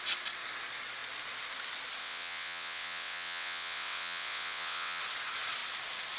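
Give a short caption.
Pond water pump running with a faint steady low hum while water sprays and hisses from a fitting on its outlet.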